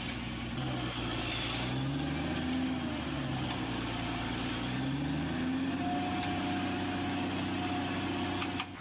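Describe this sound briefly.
Engine of a tube-well drilling rig running, its pitch rising and falling several times.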